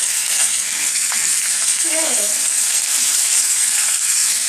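Chicken wings and sliced onions sizzling in a hot wok, with a steady hiss, while a spatula stirs and turns them against the pan.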